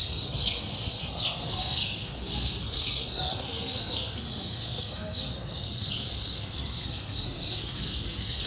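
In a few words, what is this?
birds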